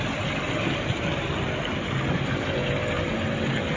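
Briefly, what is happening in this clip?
Steady outdoor city ambience.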